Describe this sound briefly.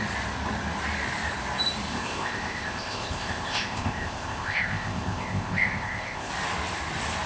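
Birds calling in the background: short, harsh, crow-like calls repeated at irregular intervals, over a faint low hum.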